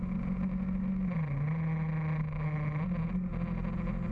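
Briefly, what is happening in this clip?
Motorcycle engine running at steady cruising revs, heard from the bike itself.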